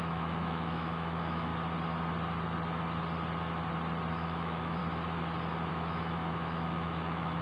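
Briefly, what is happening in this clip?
Steady low mechanical hum over an even background noise.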